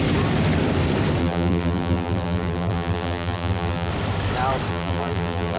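Distant engine noise of a Blue Angels formation of F/A-18 Hornet jets, a steady low rumble that eases slightly as the formation moves off, with wind buffeting the microphone. Faint voices near the end.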